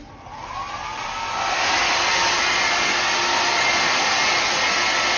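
Hand-held hair dryer switching on: its motor spins up with a rising whine, then it runs at full speed from about one and a half seconds in with a steady rush of air and a faint whine.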